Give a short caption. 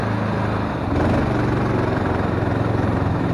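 Small mud motor pushing an aluminium jon boat, running steadily under way.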